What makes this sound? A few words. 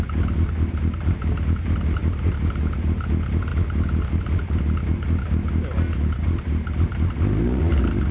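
motorcycle engine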